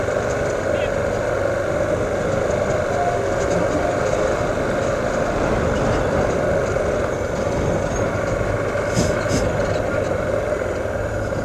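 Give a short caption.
Yamaha motorcycle engine running steadily at low street speed, with road and wind noise, heard from a camera mounted on the bike.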